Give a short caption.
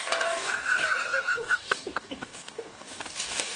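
Thin plastic rubbish bags crinkling and rustling in bursts as a macaque grabs, tears and drags them.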